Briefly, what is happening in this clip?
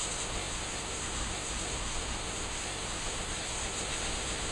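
Steady rustling hiss of wind through tree leaves, with a few faint high chirps now and then.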